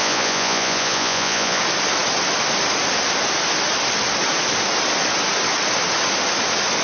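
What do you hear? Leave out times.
A tall waterfall plunging down a rock face: a loud, steady rush of falling water.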